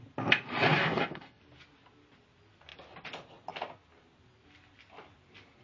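Tools and metal parts being handled and shifted on a wooden workbench: a loud scrape lasting about a second near the start, then a few lighter knocks and clatters.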